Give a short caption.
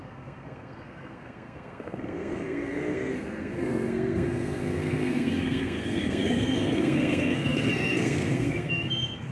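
Street traffic with a motor vehicle's engine passing.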